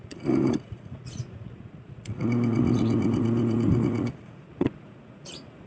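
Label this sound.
ice crusher motor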